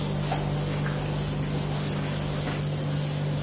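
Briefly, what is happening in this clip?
Whiteboard duster rubbing across a whiteboard, wiping the marker writing off, over a steady low hum.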